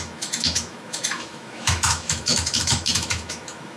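Keystrokes on a computer keyboard: a few scattered key clicks in the first second, then a quick run of typing from about two seconds in that stops shortly before the end.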